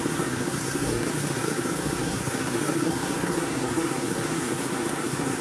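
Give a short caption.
Massey Ferguson 385 tractor's four-cylinder diesel engine running.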